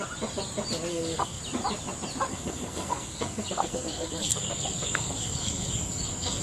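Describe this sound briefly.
Garden ambience: a steady high-pitched hum and rapid high chirping throughout, with scattered sharp clicks and knocks.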